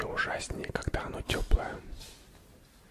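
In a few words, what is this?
whispering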